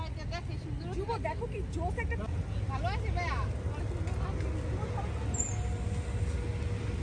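Low, steady rumble of street traffic, growing louder as a tourist road train drives past close by. People talk in the first half, and a steady hum joins about four and a half seconds in.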